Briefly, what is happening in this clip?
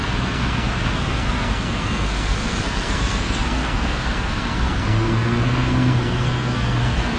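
Street traffic.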